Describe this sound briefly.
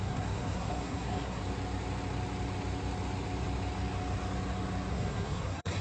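Motor vehicle engine running steadily under a haze of road noise.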